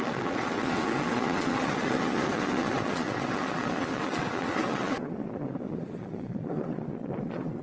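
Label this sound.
missile launcher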